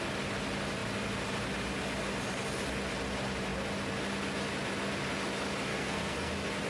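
Link-Belt crawler excavator's diesel engine running steadily with a constant drone while the boom and bucket are worked.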